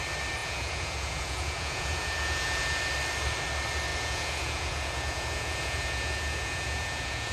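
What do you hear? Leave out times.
Boeing 727's three rear-mounted Pratt & Whitney JT8D turbofans running at taxi power: a steady jet whine with a high whistling tone.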